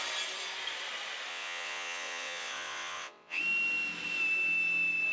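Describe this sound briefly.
Electric sliding mitre saw running and cutting through a wooden board.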